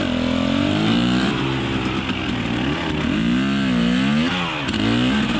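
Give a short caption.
Dirt bike engine being ridden hard, revving up and down continuously.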